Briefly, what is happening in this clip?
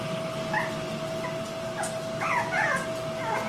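Black-and-tan Jack Russell Terrier puppies whimpering and yipping in short, high calls that come in three bursts, over a steady faint hum.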